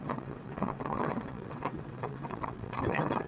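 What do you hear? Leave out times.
Irregular clicks, taps and scraping of a shower mixer valve and its pipe fittings being handled and worked into place, over a steady low hum.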